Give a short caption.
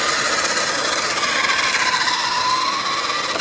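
Nikko Stalker RC truck's electric motor and gears whining, the pitch rising and falling as it speeds up and slows.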